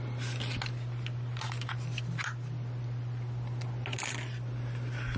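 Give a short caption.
Cordless electric precision screwdriver (Wowstick) whining steadily as it backs screws out of an aluminium power bank's end cap, in two runs.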